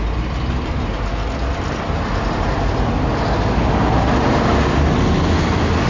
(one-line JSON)
{"title": "Zhishan Rd., Taimali Township - Street corner", "date": "2014-09-05 10:58:00", "description": "Street corner, next to the convenience store, Parking\nZoom H2n MS +XY", "latitude": "22.61", "longitude": "121.01", "altitude": "15", "timezone": "Asia/Taipei"}